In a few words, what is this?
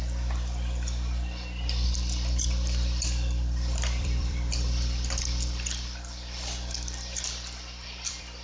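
hum and tapping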